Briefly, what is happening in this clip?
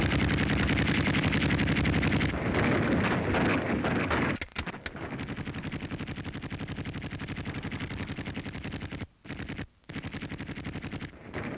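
Machine-gun fire in long, rapid bursts.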